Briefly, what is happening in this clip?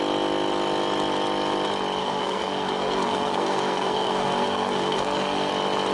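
A work vehicle's engine running steadily at the roadworks, a constant even drone with a thin high whine above it.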